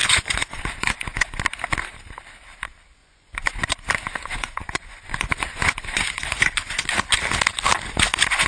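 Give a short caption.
Action camera riding on a running dog: a rapid, irregular clatter of knocks and scuffs as the housing jostles and paws strike the snow.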